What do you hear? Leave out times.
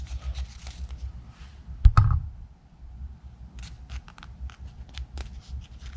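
Folded origami paper crinkling and crackling as it is handled and shaped by hand, a string of small crisp ticks.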